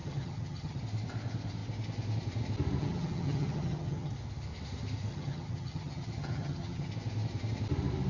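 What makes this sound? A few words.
moped engine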